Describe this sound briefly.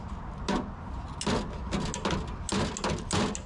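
Electric heat gun's fan winding down after being switched off.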